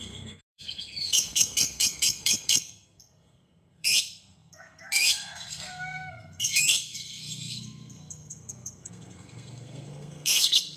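Fischer's lovebird calling: a quick run of about eight sharp, shrill chirps about one and a half seconds in, then single shrill calls a second or more apart, the last near the end.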